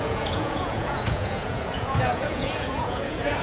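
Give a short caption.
Basketball game sounds in a gym: players' and spectators' voices, a ball bouncing on the hardwood, and shoes on the court.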